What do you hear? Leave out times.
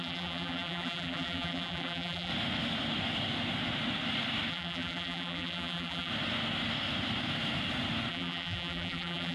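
John Deere S690 combine and John Deere 9410R tractor running together in a steady diesel drone as the combine threshes wheat and unloads on the go into a grain cart.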